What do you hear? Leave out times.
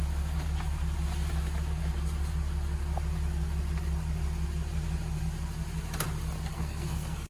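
1963 Mercury Comet's inline-six engine idling steadily. It is heard first from the driver's seat, where the low hum is strongest.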